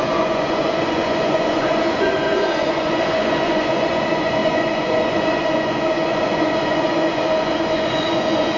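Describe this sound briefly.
Freight train of tank wagons rolling past: a steady, loud rumble and rattle of wheels on rail, with steady ringing tones held over it.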